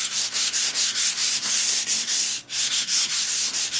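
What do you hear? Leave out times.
Dried drywall joint compound being hand-sanded with a sanding block.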